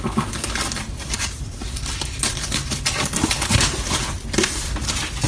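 Cellophane shrink-wrap on a boxed Blu-ray collector's edition crinkling and rustling as the box is handled, with a couple of sharper crackles about three and a half and four and a half seconds in.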